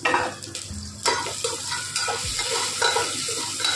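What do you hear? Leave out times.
Sliced onions frying in hot oil in a pressure-cooker pan, stirred with a spoon that knocks and scrapes against the pan.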